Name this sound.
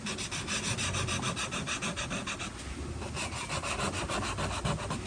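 pastel on paper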